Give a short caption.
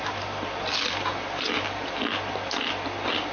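Someone biting into a crisp pickled cauliflower floret: one loud sharp crack.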